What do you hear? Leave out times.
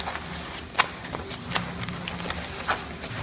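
Hands folding and tucking an obi sash into a bow, the fabric rustling in short, scattered swishes and soft clicks.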